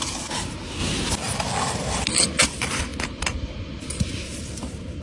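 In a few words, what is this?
metal scraping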